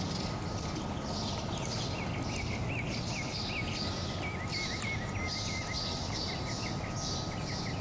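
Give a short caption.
Outdoor ambience of steady chirping.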